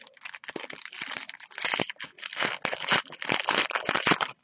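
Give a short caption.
Foil wrapper of a Panini football card pack being torn open and crinkled by hand.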